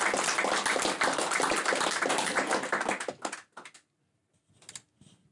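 A small audience applauding, many separate claps at once, dying away about three and a half seconds in. A few faint knocks follow.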